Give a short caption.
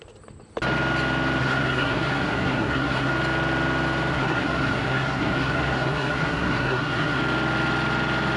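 New Holland 1720 compact tractor's diesel engine running steadily at close range.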